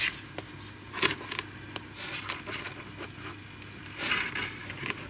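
Light handling noise: short scratchy rustles and a few clicks, near the start, about a second in, and again around four seconds in.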